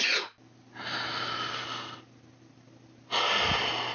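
A voiced, mouth-made comic sneeze: a sharp loud burst at the start, then a long breathy hiss, and a second loud breathy burst about three seconds in.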